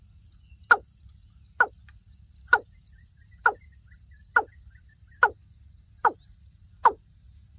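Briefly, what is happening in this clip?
Watercock calling.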